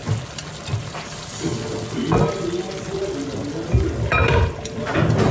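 Kitchen tongs clicking and scraping in a pan as spaghetti is served onto a plate, then a glass pot lid set down onto the pan with a clatter about four seconds in, the loudest sound.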